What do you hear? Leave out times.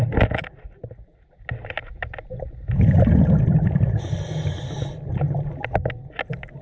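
Scuba diver breathing through a regulator underwater.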